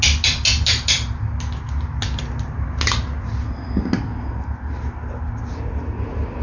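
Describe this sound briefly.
Scattered light clicks and taps.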